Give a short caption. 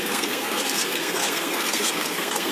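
Puffed-rice (muri) making machine running: its rotating drum and sieve give a steady, continuous clatter of tumbling grain with rapid faint ticks.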